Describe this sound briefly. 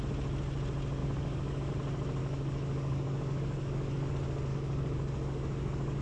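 Helicopter in flight: a steady, unchanging rotor and engine drone with a strong low hum.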